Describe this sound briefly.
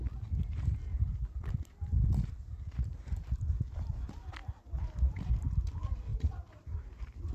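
Footsteps on a dirt and gravel lane.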